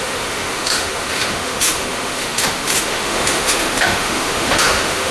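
Steel and friction plates of a 4L80E transmission's intermediate clutch pack clinking against each other and the case as they are worked out by hand. The clinks come as a scattered series of light clicks, some ringing briefly.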